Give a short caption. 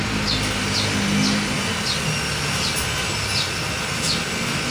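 Outdoor ambience.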